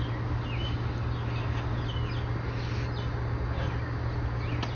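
Small birds chirping: short high calls that fall in pitch, repeating every half second or so, over a steady low hum. A single sharp click sounds near the end.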